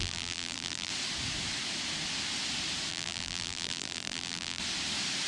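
Steady hiss of a strong wind, with irregular low rumbling where gusts buffet the microphone.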